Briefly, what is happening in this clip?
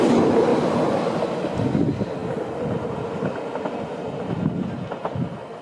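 InterCity 225 express (Class 91 electric locomotive with Mark 4 coaches) running fast through a station: rushing wheel-and-rail noise with the clickety-clack of the wheels over the rail joints.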